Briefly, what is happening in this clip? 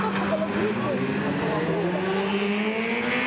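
Peugeot 106 rally car's engine revving up and down again and again as it weaves through tight turns.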